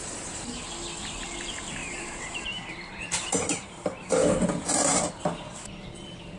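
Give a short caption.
Water running and splashing.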